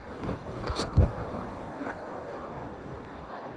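Waves and wind noise on a rocky sea shore, with a brief loud low thump about half a second in.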